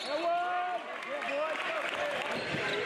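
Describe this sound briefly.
Live gym sound of a basketball game: a ball dribbled on a hardwood floor amid spectators' voices and short squeaky glides from the court.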